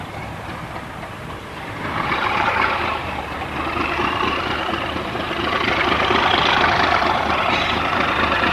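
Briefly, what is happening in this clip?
British Rail Class 37 diesel locomotive with its English Electric V12 engine working as it hauls a train of coaches toward the listener, the engine growing steadily louder as it nears.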